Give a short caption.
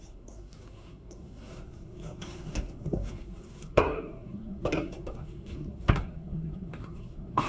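Neapolitan pizza dough being kneaded by hand on a wooden cutting board.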